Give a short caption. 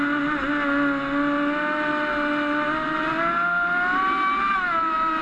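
Radio-controlled speedboat running at speed: a steady, high-pitched motor whine with water hiss underneath.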